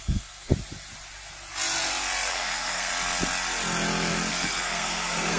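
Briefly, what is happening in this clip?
Bench grinder running with a steady hum and a few sharp knocks.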